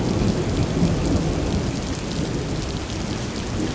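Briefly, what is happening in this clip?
Steady rain with rolling thunder.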